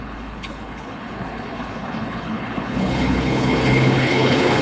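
A motor vehicle's engine running close by, with a steady low hum that gets louder about three seconds in, over street background noise.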